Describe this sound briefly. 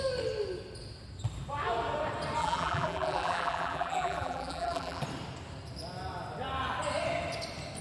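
Futsal players calling and shouting to each other during play, with a few sharp thuds of the ball being kicked and bouncing on the court.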